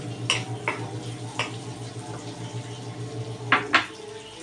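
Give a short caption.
Wooden spatula scraping and knocking against a metal wok as meat is stir-fried.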